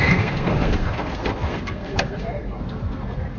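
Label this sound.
race car engine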